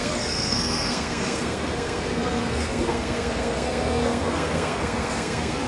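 Steady curbside road-traffic noise from cars stopped and passing, with a low, even engine-like hum.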